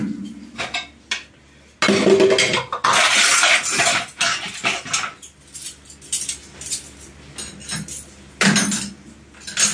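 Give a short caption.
Dishes and cutlery clattering as they are handled, a run of separate clinks and clanks.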